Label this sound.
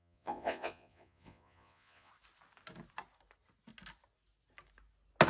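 rooster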